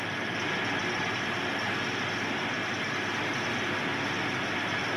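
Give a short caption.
TY250 crawler water well drilling rig running steadily while drilling, a loud constant machine din with a steady high whine through it.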